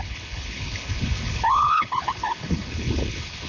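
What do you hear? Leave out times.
Steady rush of falling water.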